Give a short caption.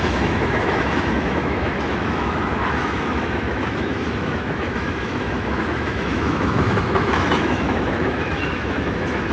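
Freight cars of a long freight train rolling past close by: a steady rolling noise with the clack of steel wheels over the rails.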